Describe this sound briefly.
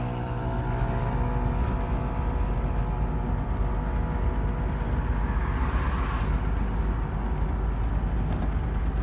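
Steady engine drone and road noise of a moving car, heard from inside it. Other traffic passes.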